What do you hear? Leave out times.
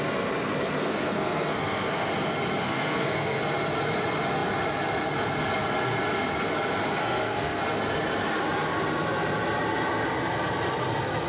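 Aircraft engines running steadily, heard from inside the cargo hold of a military transport plane with its rear ramp open: a loud, even rush with several steady whining tones.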